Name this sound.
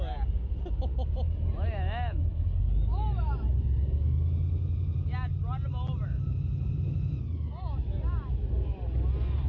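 airboat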